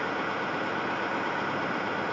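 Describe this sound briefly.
An engine idling steadily.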